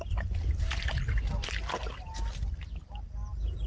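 Belarus 892 tractor's diesel engine running low, with sloshing mud and water and scattered knocks as wood is wedged under the stuck tractor.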